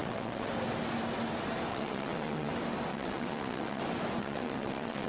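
Steady hum of a standing passenger train's machinery: one low drone under an even rushing noise.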